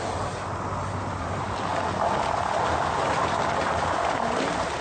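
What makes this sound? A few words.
car tyres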